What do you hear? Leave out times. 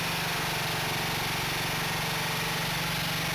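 Lombardini LD 325 single-cylinder air-cooled diesel generator engine running loud and steady, with little muffling on its exhaust.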